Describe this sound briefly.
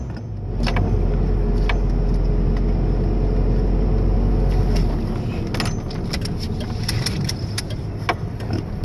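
Engine of a manual-shift Ford truck running from inside the cab during slow driving.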